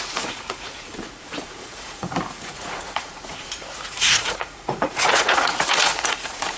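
Footsteps and the light clinks and rustles of a tray of mugs being carried in and set down, busiest a little past the middle.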